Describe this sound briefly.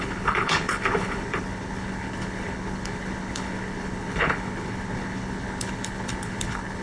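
Small sharp clicks and ticks of screws and a screwdriver working in a plastic computer mouse shell as it is screwed back together.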